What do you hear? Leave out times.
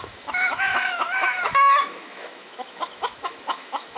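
Chickens clucking in quick repeated calls.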